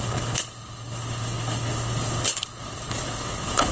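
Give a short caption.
Wire cutters snipping at the pulse coil's wiring and wire ties, heard as a few sharp clicks.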